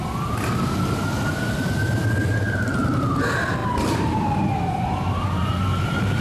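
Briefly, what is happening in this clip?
A procession of motorcycles, mostly Harley-Davidson V-twin touring bikes, rumbling steadily past.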